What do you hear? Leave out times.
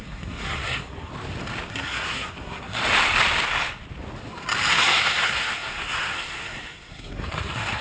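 Wind rumbling on a pole-mounted action camera's microphone during a ski descent. Over it.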